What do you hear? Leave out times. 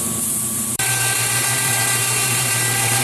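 Tool-post grinder on a metal lathe grinding a ring held in the chuck, throwing sparks: a steady motor whine mixed with grinding noise.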